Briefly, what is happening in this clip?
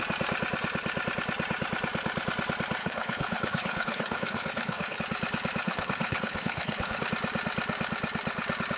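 1976 Briggs & Stratton model 60102 two-horsepower single-cylinder engine running at a low, slow idle: a steady, even chug of firing pulses.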